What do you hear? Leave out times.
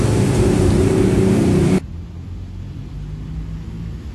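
Wind buffeting a phone's microphone outdoors.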